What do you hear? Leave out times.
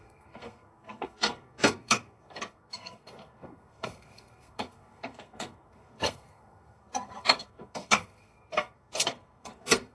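Hand tools clicking and knocking against metal at an irregular pace, as bolts on a truck's suspension control arms are worked.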